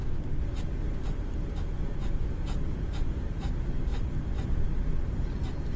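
Ballpoint pen drawing on paper: faint scratching, with a short, sharp tick of the tip about twice a second as it makes quick shading strokes.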